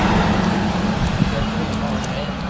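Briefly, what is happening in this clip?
Road traffic heard as a steady low hum, with faint voices murmuring underneath.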